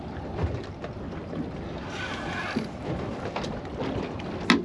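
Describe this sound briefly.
Water and wind noise around a boat at sea, with scattered knocks and clicks on board.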